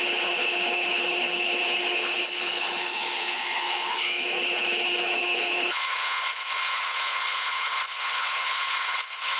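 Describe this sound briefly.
A table saw blade runs and cuts across the ends of wooden door-frame rails to form tongue-and-groove joinery, with steady blade tones under the noise of the cut.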